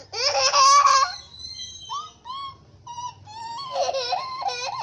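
A little girl and a man laughing together: a loud burst of the girl's high-pitched laughter about half a second in, then a run of quick, rhythmic laughs near the end.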